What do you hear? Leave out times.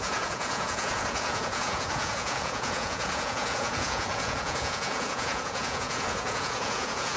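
Steam train running at speed alongside on a parallel track: NSW C32 class locomotive 3265's exhaust mixed with the steady clatter of wheels on rails.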